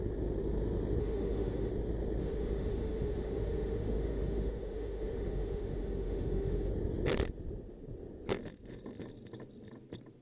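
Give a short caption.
Onboard sound of a large radio-controlled Pilatus PC-6 Porter model in flight: a steady rush of wind and propeller noise.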